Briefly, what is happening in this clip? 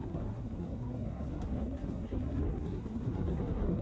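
Wind buffeting the camera microphone outdoors: a steady, loud, low rumbling rush with no breaks.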